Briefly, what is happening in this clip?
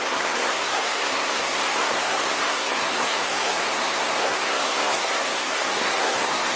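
A fast-flowing river rushing over rocks: a steady, unbroken roar of moving water.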